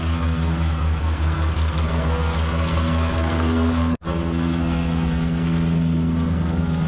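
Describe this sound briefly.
Vibratory plate compactor's small gas engine running steadily at working speed, with a fast pulsing from the vibrating plate as it compacts a sand base.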